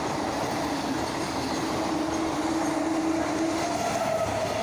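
Indian Railways passenger coaches running past the platform at speed: a steady loud rumble and clatter of wheels on the rails, with a faint steady whine through it.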